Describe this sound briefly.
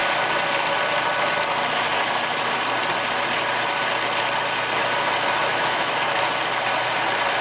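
A few clicks.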